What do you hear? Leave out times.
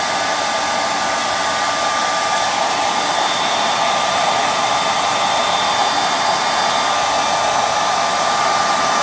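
Handheld hair dryer running steadily at close range, blowing on wet paint on a canvas to dry it. A loud even rush of air with a steady whine on top.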